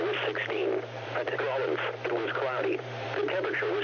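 Only speech: a NOAA Weather Radio broadcast voice reading regional temperature reports, with a steady low hum beneath it.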